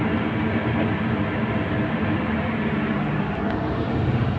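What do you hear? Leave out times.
Coach bus driving, heard from inside the passenger cabin: a steady drone of engine and road noise, with the engine note changing pitch now and then as the bus moves along.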